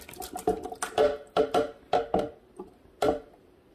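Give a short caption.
Cooked vegetables dropped into a blender jar holding chicken broth.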